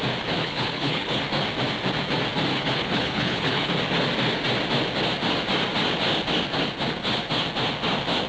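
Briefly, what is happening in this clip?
Norfolk & Western steam locomotive working hard, its exhaust beating in rapid, regular chuffs over hissing steam.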